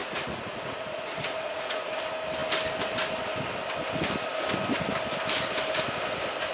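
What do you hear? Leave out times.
PESA Dart (ED161) electric multiple unit rolling through station points: its wheels click and clatter irregularly over rail joints and switches, over a steady electric whine that grows slowly louder as the train passes.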